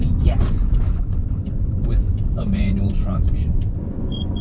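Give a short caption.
Steady low rumble of an Alfa Romeo 156's engine and road noise inside the cabin as the car is driven.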